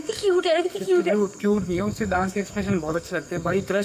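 People's voices talking, over a thin, steady, high-pitched insect chirring.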